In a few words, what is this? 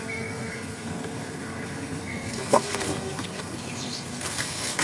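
paper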